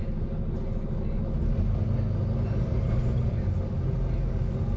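Onboard a Volvo B9TL double-decker bus in motion: its six-cylinder diesel engine runs steadily under a low drone of engine and road noise, getting a little heavier about one and a half seconds in.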